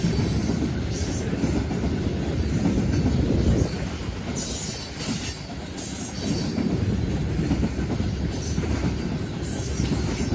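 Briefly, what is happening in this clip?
Freight train of tank cars rolling past at close range: steady rumble and clatter of steel wheels on the rails, with several brief high-pitched wheel squeals.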